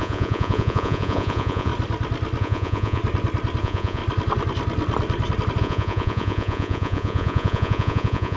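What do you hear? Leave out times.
Royal Enfield Standard 350's single-cylinder four-stroke engine running at steady low revs while riding over a rocky dirt track, with an even, rapid pulsing beat and no revving.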